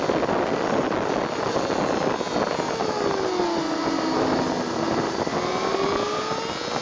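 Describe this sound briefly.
Kawasaki ZZR1400's inline-four engine at track speed, heard from the rider's seat.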